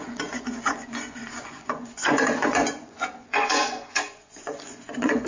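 Aluminium rip fence of a bandsaw being taken off its bracket: knobs loosened and the fence slid off, metal scraping and clicking, with sharp clicks about three and three and a half seconds in.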